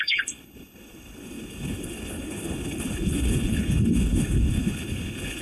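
Two quick, loud bird chirps, each falling in pitch, right at the start, followed by a low rumble that swells to a peak about four seconds in and then eases off.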